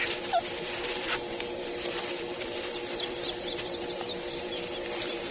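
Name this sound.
puppy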